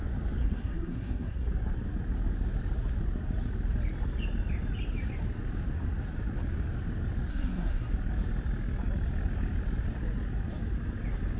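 Outdoor city ambience: a steady low rumble of distant traffic, with a few brief high chirps about four seconds in and again near the end.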